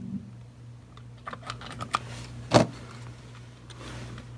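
Small scattered clicks and taps of hands handling a plastic charger housing, its circuit board and a glue tube on a workbench, with one sharper click about two and a half seconds in, over a low steady hum.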